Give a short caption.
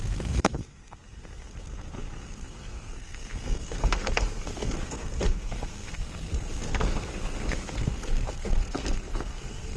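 A mountain bike descending a dirt trail at speed: wind buffeting the action camera's microphone, tyre noise on dirt, and the bike rattling and knocking over bumps and roots.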